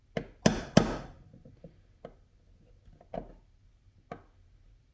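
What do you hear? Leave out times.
Ball-peen hammer tapping a pin punch to drive a steel pin down into a 3D-printed holster.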